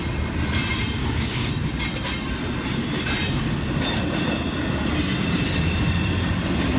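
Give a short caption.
A train rolling past at close range.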